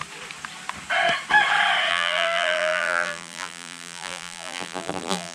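A rooster crowing once, one long call of about two seconds that sinks in pitch at its end. A sharp click comes just before it.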